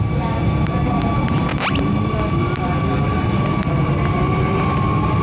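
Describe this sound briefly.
Metropolis metro train pulling away from a station, heard from inside the car: a steady low rumble with a whine from the electric traction drive that rises slowly in pitch as the train picks up speed.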